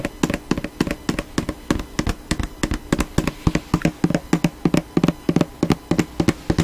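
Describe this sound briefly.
Fingernails tapping fast on a spray bottle, a dense run of light quick taps.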